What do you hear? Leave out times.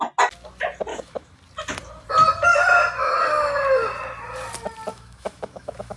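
Aseel chickens calling.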